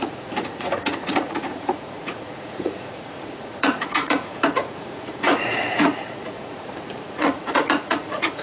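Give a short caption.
Flathead screwdriver working the screws on a garbage disposal's drain-pipe connection: irregular small metal clicks and scrapes.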